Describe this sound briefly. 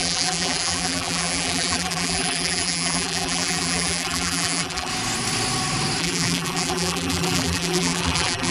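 Food extrusion snack production line running: steady machine noise with a constant hum.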